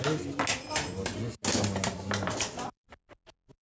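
Backgammon checkers clicking against the board and each other as a player moves pieces, several sharp clicks over the first three seconds, with low talking underneath; near the end only a few faint ticks.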